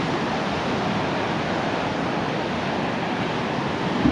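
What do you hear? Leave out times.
Small waves washing onto a sandy beach with wind rushing over the microphone, a steady seaside noise, broken by a few brief thumps.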